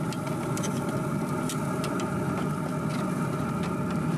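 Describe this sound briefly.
Pit Boss Lexington pellet grill running, its combustion fan making a steady mechanical hum, with a few light clicks scattered through.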